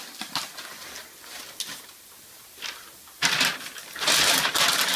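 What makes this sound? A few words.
masking paper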